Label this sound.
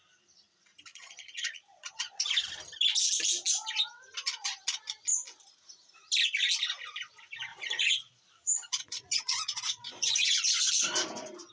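budgerigar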